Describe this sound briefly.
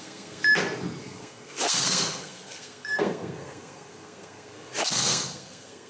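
Golf driver shots into an indoor practice net: three loud, sharp club-on-ball strikes, each with a short ringing tail, with softer knocks between them.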